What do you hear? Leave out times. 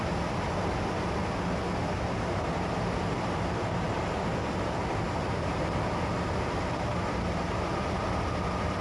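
Steady rumble and rail noise heard inside the passenger car of an MTR M-Train electric multiple unit running through a tunnel.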